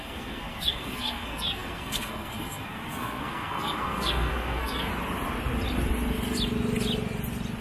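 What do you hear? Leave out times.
Small birds chirping in short, high, falling notes, repeated many times, over steady city street noise.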